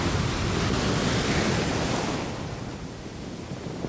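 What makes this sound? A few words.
ocean waves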